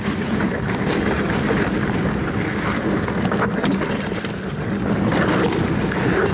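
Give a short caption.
Mountain bike riding fast down a dirt trail: the plus-size knobby tyres roll and crunch over packed dirt, with wind rushing on the camera microphone.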